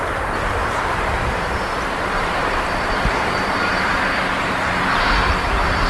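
Steady outdoor ambience: an even hiss with a low rumble underneath.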